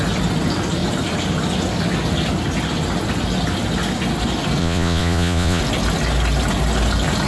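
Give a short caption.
Sliced onions sizzling steadily in hot ghee in a karahi.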